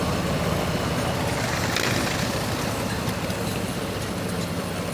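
2017 Harley-Davidson Street Glide Special's Milwaukee-Eight 107 V-twin running steadily while riding, under wind and road noise. A single sharp click a little over one and a half seconds in is the loudest sound.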